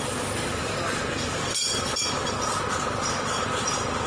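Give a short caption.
A fishing trawler's diesel engine running steadily with a fast low throb.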